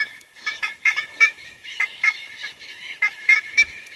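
Black-faced ibis (bandurria, Theristicus melanopis) calling: a rapid series of short squawks, its characteristic call, like a gull mixed with a donkey with a stuffed nose.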